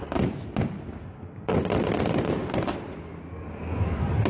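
A fireworks display with aerial shells bursting in sharp bangs: two single bangs, then a dense run of rapid crackling reports about two seconds in, and another loud cluster of bursts near the end.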